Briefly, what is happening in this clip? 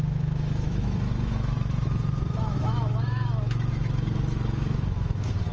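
Small motor scooter engine running steadily as it pulls a passenger sidecar, its pitch stepping up and down with speed, with people talking over it now and then.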